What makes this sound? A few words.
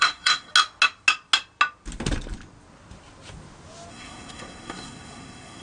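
drill and hammer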